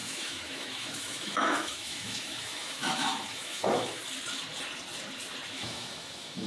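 Tap water running steadily into a metal sink, with three short metal clanks as small pots and lids are handled and knocked in the sink; the loudest clank, with a brief ring, comes about one and a half seconds in.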